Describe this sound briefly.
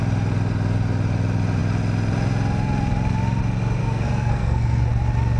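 Royal Enfield Super Meteor 650's 648 cc parallel-twin engine and exhaust under way. It runs at low, steady revs.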